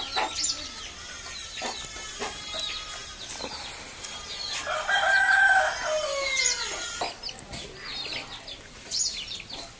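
A rooster crows once, about halfway through: a single long call that falls at its end. Chickens cluck and small birds chirp around it.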